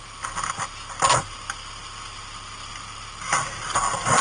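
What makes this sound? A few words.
knocks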